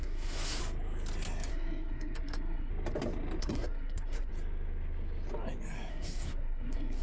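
Car engine idling, heard from inside the cabin as a steady low hum, with two short knocks a little past halfway.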